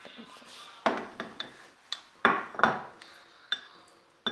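Irregular sharp knocks and clinks, several of them with a short bright ring, as a utensil strikes a ceramic plate and a stainless steel pot while butter is scraped off the plate into the milk.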